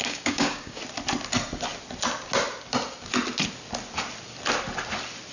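Ice slime (clear slime mixed with instant snow) being kneaded and folded by hand, giving a string of short wet clicks and pops, about three a second, with a quicker flurry near the end.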